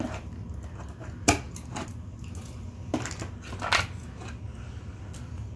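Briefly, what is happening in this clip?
Scattered light clicks and taps from small plastic toy pieces being handled and snapped shut, a few sharper knocks among them, over a faint steady low hum.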